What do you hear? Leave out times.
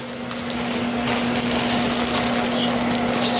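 Plastic packaging crinkling and rustling as a toy mask is handled and unwrapped, over a steady mechanical hum with air noise, like a fan or air conditioner running.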